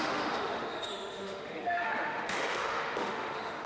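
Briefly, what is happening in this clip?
Paddleball rally: a rubber ball struck by solid paddles and bouncing off the wall and floor, a string of sharp, irregularly spaced smacks that echo in a large hall.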